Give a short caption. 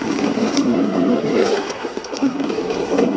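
Husqvarna WR 300 single-cylinder two-stroke dirt bike engine revving up and down over and over while riding a rough trail, with scattered sharp knocks and clatters.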